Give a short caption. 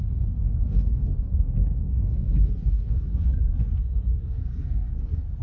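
Low, steady rumble of a car driving over a rough unpaved road, heard from inside the cabin, with a few light knocks.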